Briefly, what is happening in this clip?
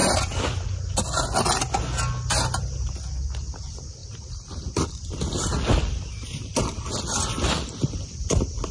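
Dry soil being scraped and pushed into a planting pit around a young plant: uneven rustling and crumbling, broken by several sharp knocks of clods.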